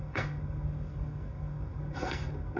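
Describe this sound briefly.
Plastic Thai chess (makruk) pieces clicking against the board as they are picked up and set down: about six short, sharp taps.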